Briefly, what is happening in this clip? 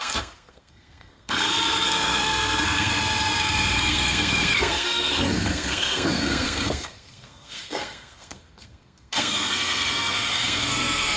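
Black & Decker power drill with a gold drill bit boring holes through a rear spoiler into a car's trunk lid: long steady runs of the motor whine, broken by a few short stops.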